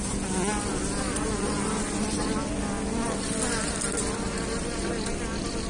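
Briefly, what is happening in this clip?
Honeybees buzzing at a hive entrance, a faint steady hum.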